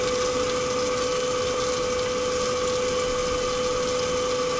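Chicken wings deep-frying in hot oil in a wok: a steady sizzle of bubbling oil, with a steady mid-pitched hum under it.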